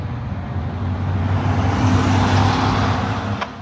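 A fire ladder truck and a car driving past on the road: engine hum and tyre noise swelling to a peak about two seconds in, then fading out quickly at the very end.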